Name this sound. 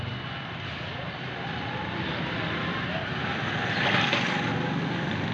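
background noise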